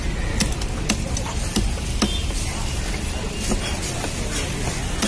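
A heavy cleaver chopping seer fish (vanjaram) on a wooden log block: five sharp knocks about half a second apart, then one more near the end, over a steady low background rumble.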